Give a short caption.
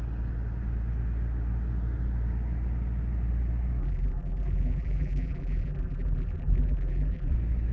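A small dog whimpering.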